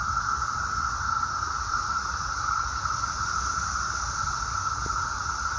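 Dense chorus of Brood V 17-year periodical cicadas: a steady, unbroken howling drone with a thinner, higher hiss above it.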